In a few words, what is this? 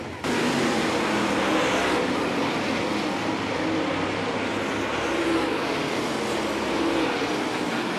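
race car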